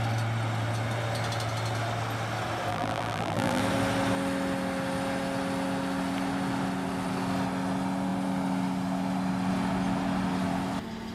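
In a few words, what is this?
forage harvester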